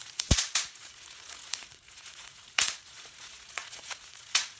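Bubble wrap crinkling as it is squeezed and twisted by hand, with several sharp pops of bubbles bursting, the loudest about half a second in, near three seconds and near four and a half seconds.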